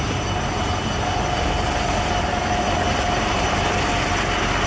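A motor vehicle's engine running steadily under a noisy rumble. A steady tone joins about one and a half seconds in, and the sound changes abruptly shortly before the end.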